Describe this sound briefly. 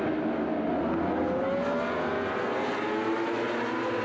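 A pack of superbike racing motorcycles running at full race pace, many engines heard at once with their pitches rising and falling as the bikes pass through a corner.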